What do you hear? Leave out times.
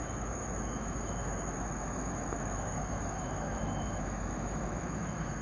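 Insects chirring in a steady, high-pitched drone, over a low, steady background rumble.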